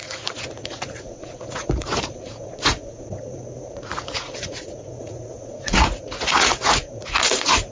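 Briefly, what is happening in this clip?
Hands squishing and stretching glossy slime, making irregular sticky clicks and pops that come in clusters with short pauses between.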